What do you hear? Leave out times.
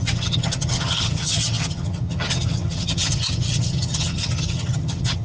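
Scattered clicks and light rattles of a clear plastic parts-organizer box and a small packet being handled while searching for a tap.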